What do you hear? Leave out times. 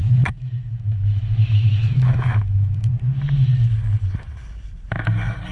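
Snowboard sliding and carving through deep powder snow, a rush of snow spray swelling with each turn, over a low rumble of wind on the camera's microphone.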